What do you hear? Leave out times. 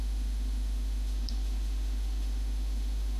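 Steady low electrical hum from the recording chain.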